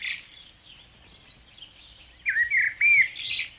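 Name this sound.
bird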